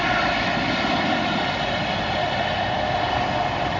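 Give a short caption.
Passenger train running away along the track, with a steady whine of several tones over a low rumble.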